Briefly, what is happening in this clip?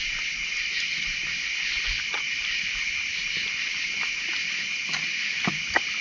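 Steady chorus of night insects.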